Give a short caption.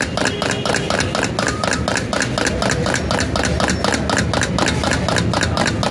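Vegetables being shredded on a hand grater in quick repeated strokes.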